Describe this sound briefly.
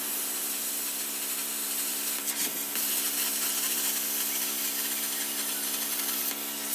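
Electric jigsaw cutting wood in short runs, its motor whine rising at each start and falling as it stops.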